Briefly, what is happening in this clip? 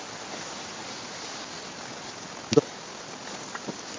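Steady hiss of outdoor background noise.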